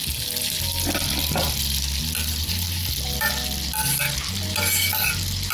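Fried butternut squash slices tipped from a platter into an All-Clad D3 stainless steel fry pan of buttered linguine, over a faint steady hiss. Several sharp clinks of utensils and platter against the metal pan come in the second half, some ringing briefly.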